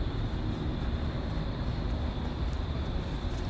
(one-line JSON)
{"title": "Cl., Medellín, El Poblado, Medellín, Antioquia, Colombia - Penúltima curva de la loma", "date": "2022-09-12 18:35:00", "description": "Se aprecia uno de los lugares más tranquilos de la loma en horas de la noche", "latitude": "6.22", "longitude": "-75.57", "altitude": "1572", "timezone": "America/Bogota"}